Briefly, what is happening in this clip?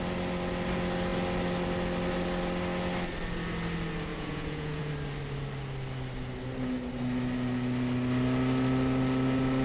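Formula Vee race car's air-cooled Volkswagen flat-four engine heard from the cockpit, running at a steady high pitch near full throttle.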